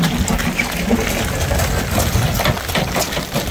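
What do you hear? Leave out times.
Ceramic floor tiles clacking and knocking as they are handed down from a pickup truck bed and set into a metal wheelbarrow.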